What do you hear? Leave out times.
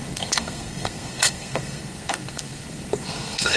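Small metallic clicks and ticks at irregular intervals, with some soft handling rustle, as fingers work the vacuum advance linkage and breaker plate inside an open Ducellier distributor.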